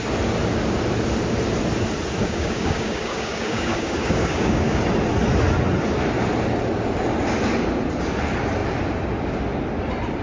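An R160 subway train pulling out of an underground station, its cars running past on the rails and then trailing off into the tunnel. The high end of the sound thins out in the last few seconds as the train draws away.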